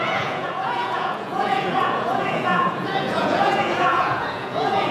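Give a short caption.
Spectators at a cage-side MMA fight shouting and calling out over one another, several voices at once, with no single speaker standing out.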